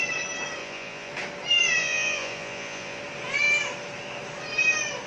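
A cat meowing four times, each call under a second long, with pauses of about a second between them.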